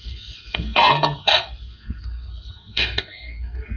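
Clinks and knocks of a steel saucepan and ladle being handled on a wood-fired stove: a few sharp strikes about a second in and another pair near three seconds, over a low steady rumble.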